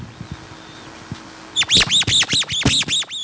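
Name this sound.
chair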